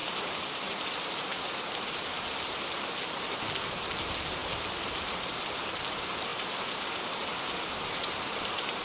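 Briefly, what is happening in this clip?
Steady patter of rain, played as a background ambience track.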